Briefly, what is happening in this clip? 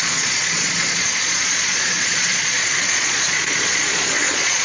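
A chainsaw-type masonry saw cutting into a brick wall, its motor note wavering up and down as it works under load.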